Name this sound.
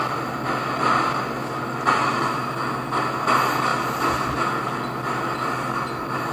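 background noise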